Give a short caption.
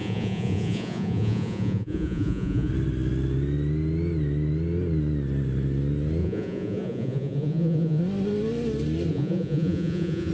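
Off-road rally buggy's engine revving as the buggy pulls away, its pitch rising and falling again and again with the throttle.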